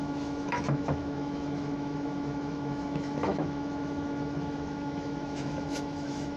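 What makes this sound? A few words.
wooden boards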